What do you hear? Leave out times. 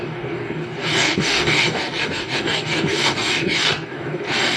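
A small blade scraping and rubbing along the edge of a melamine-faced particle-board panel.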